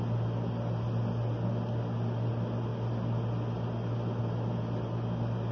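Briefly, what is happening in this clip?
Steady low hum over an even hiss of background noise, unchanging throughout, like a fan or air-conditioner motor in the room.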